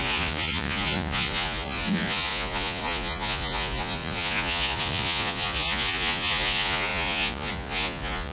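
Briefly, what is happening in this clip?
Paintbrush bristles scrubbing back and forth on a stretched canvas.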